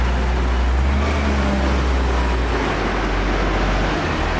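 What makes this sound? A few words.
wheel loader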